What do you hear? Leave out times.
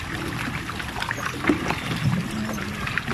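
Water trickling and splashing around a pedal-powered water bike as it is pedalled.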